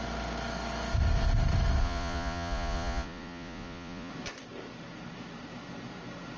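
Milling machine spindle running with a steady whine of several tones while drilling into a gasblock and hardened nitrided barrel; a low rumble comes about a second in. About three seconds in it cuts abruptly to a quieter steady hiss, with one sharp click a little later.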